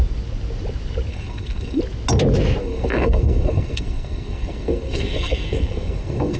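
Knocks and clatter against a metal canoe's hull, with a loud bump about two seconds in and a sharp click about three and a half seconds in, then a short hiss near the end.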